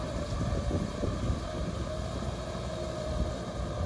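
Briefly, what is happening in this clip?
Kubota M6040SU tractor's diesel engine running steadily under load while it drives a rear rotary tiller through wet paddy soil. A whine rises and falls slightly over the engine noise, with irregular knocks and clatter throughout.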